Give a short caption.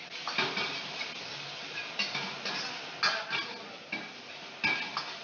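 Long metal ladle clanking and scraping against a steel wok as noodles are stir-fried, with a steady sizzle from the pan.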